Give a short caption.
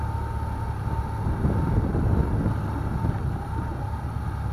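BMW GS Adventure motorcycle engine running steadily while riding a rough dirt track, with a whine that wavers in pitch and rumble on the microphone. A few sharp knocks from the bike jolting over bumps.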